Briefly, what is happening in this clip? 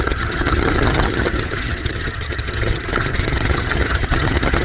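Go-kart engine running on a lap, heard from a camera mounted on the kart.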